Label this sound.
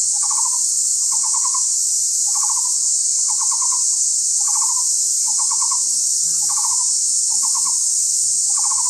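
animal call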